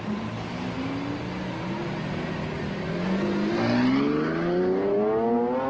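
Lamborghini Sián's V12 engine pulling away at low revs, then accelerating hard about three and a half seconds in, its pitch climbing steadily as it gets louder.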